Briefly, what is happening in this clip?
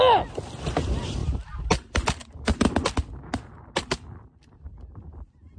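Snow geese calling.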